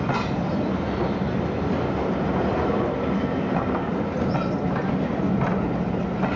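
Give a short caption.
Passenger coaches rolling past at low speed.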